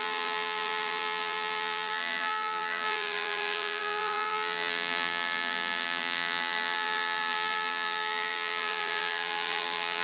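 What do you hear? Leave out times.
CNC router spindle running while its bit cuts a wavy profile through a layered wooden board.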